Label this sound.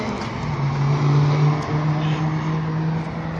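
car engine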